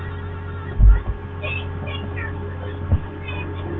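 Low thumps of something being handled close to the microphone, the loudest about a second in and a smaller one near three seconds, over a steady electrical hum, with a few faint short high chirps between them.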